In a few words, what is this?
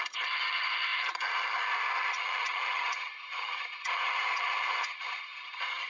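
radio static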